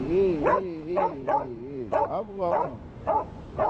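A dog whining in a long wavering tone, then yipping in short excited yelps, about two a second.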